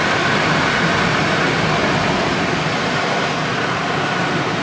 carwash, autowäsche, petrolstation
Berlin, Germany, 2 March, 08:55